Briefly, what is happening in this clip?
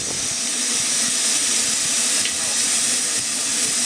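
Southern Railway Schools Class steam locomotive No. 925 Cheltenham hissing steam steadily and loudly.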